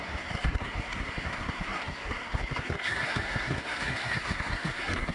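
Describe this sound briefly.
Electric motor and drivetrain whine of an Axial Deadbolt 1/10-scale RC crawler, heard from the camera on its body.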